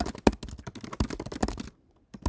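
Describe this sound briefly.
Typing on a computer keyboard: runs of quick keystrokes broken by short pauses.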